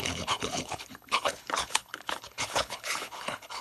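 A man eating face-first from a plate without his hands, as a pig impression: faint, irregular chewing and slurping noises.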